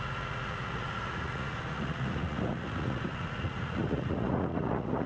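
John Deere 5055D tractor's three-cylinder diesel engine running steadily as the tractor drives off, with wind buffeting the microphone over the last second or so.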